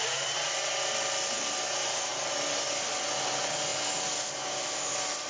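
Belt sander grinding a horn knife handle held against its abrasive belt: a loud, steady sanding hiss with slight swells over the machine's steady hum.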